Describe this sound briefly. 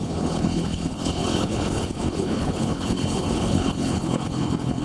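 Motorcycle engine running under way, heard from on the bike.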